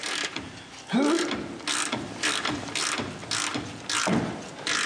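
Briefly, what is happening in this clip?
Hand ratchet and socket backing a nut or bolt off.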